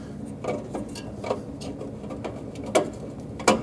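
Light metallic clicks and ticks of a Phillips screwdriver and sheet-metal screw being set into the evaporator coil's sheet-metal bracket: a loose scatter of small clicks, the two loudest about three seconds in and near the end.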